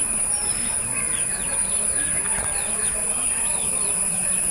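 Birds chirping in a run of quick, falling notes over a steady high-pitched insect drone.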